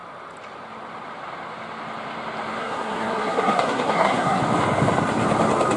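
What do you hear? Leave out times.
Tobu 10030 series electric commuter train running past at speed.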